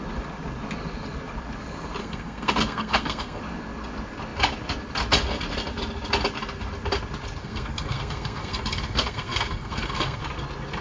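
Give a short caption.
OO gauge Bachmann GWR 57XX pannier tank model locomotive and its container wagons running along the track, with a steady mechanical whirr and scattered sharp clicks from wheels on rail.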